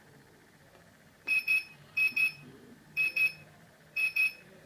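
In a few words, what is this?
alarm clock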